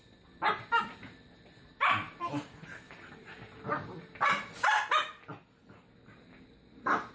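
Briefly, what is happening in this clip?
Dogs barking in short, sharp bursts of two or three during rough play-fighting, about a dozen barks with brief pauses between the clusters.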